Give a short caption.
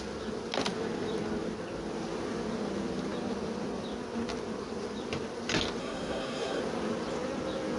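Honeybees humming steadily over an open hive.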